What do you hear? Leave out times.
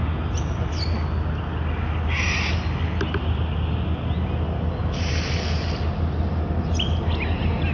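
Wild birds calling around a park pond: scattered short calls.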